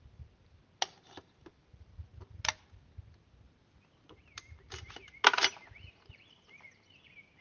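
A few sharp clicks and clatters from handling an AR-15-style rifle on a bench rest, in small groups about a second in, near the middle and just past halfway. Small birds chirp faintly in the background.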